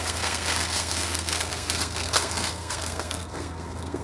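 Plastic bubble-wrap packaging crinkling as it is handled, a dense run of crackles that thins out after about three seconds.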